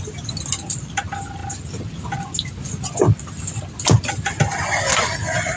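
Scattered light clicks and taps, with one sharp knock about three and a half seconds in.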